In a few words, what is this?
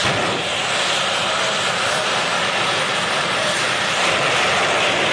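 jet engine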